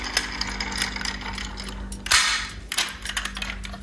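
Light clicks and plastic-on-metal handling of a 1:24 diecast Audi A4 model, with one sharp snap about two seconds in as its opening door is pushed shut.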